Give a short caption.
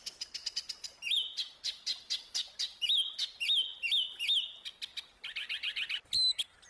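Harsh songbird calls of the 'tembakan kasar' kind used as masteran for training cage birds.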